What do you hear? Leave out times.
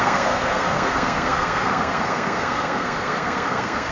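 Steady road and tyre noise heard inside a moving car.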